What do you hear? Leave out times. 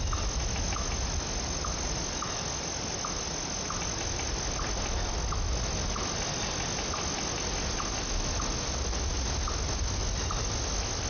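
Forest ambience.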